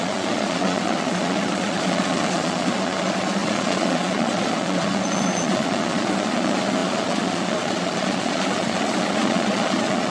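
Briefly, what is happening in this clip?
Eschlböck Biber 84 wood chipper, driven by a Fendt 939 tractor, running steadily while it chips whole conifer tree tops fed in by its crane. The tractor engine runs under load beneath a continuous grinding roar with a steady hum.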